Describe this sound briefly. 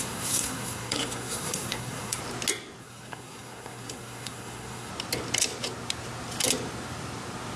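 Scattered light metallic clicks and taps of a caliper being handled and set against the workpiece in the stopped lathe's chuck, over a faint steady hum.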